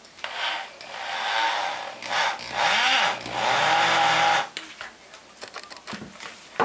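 Handheld rotary tool with a cone-shaped bit grinding a hole into a short length of tree branch, a grinding whine for about four seconds whose pitch sags and recovers as the bit bites. A single short knock follows near the end.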